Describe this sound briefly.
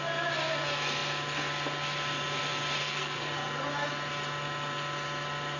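Steady electrical mains hum.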